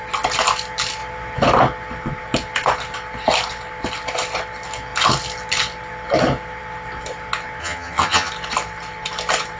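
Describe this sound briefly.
Plastic shrink wrap and trading-card pack wrappers crinkling and tearing, with irregular crackles and rustles of card handling over a faint steady hum.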